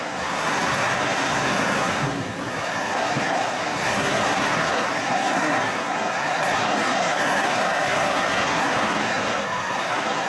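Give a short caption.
Diesel engine of a Ford F-550 bucket truck running steadily while its Terex Hi-Ranger boom is raised.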